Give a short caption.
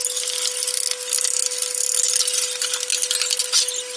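Small irregular clicks and rattles of a circuit board, components and wires being handled and fitted into a sheet-metal amplifier case, over a faint steady hum.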